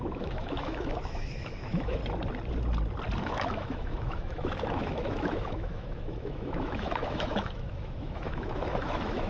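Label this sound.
river water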